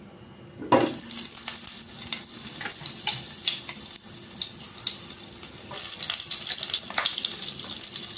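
Butter sizzling and crackling in hot olive oil in a frying pan, starting suddenly about half a second in. The sizzle grows louder about two-thirds through, with a piece of marinated pork steak frying in the pan by the end.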